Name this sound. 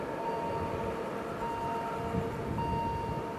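level crossing signal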